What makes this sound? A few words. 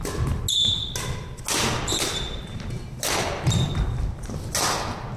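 badminton racket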